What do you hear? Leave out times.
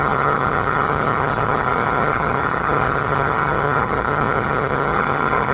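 Cub Cadet lawn tractor engine running at a steady speed, a constant drone with no change in pitch.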